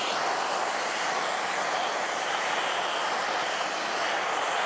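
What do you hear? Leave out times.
Handheld gas torch burning with a steady hissing rush as its blue flame is played over weathered wood, scorching the bright boards darker.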